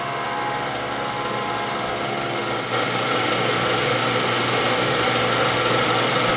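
A steady mechanical whirring drone that grows somewhat louder about three seconds in.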